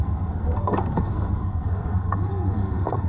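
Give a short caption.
Boat engine idling with a steady low hum.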